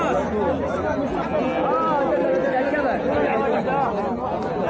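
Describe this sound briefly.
Crowd chatter: many men's voices talking over one another at once.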